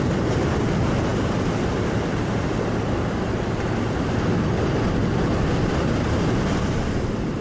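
Ocean surf breaking and washing over rock ledges: a steady rush of water that swells a little past the middle.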